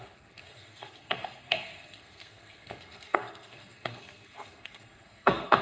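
Wooden spatula stirring and scraping a chicken and onion filling in a frying pan, with irregular knocks against the pan, the loudest near the end, over a faint sizzle of frying.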